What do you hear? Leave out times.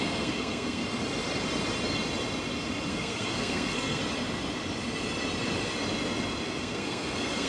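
A freight train of coal hopper wagons rolling past: a steady, loud rumble of wheels on rail with a high, steady ringing whine over it.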